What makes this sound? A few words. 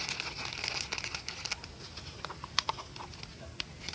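plastic crinkling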